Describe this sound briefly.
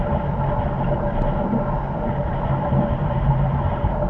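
Corsair F-24 MKII trimaran sailing fast in strong wind: a steady rush of water along the hulls mixed with wind, with a faint steady hum underneath.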